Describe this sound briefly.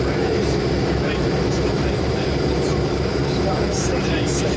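Steady engine drone and cabin rumble heard from inside a slow-moving vehicle, with a low pulsing hum under it and faint voices in the background.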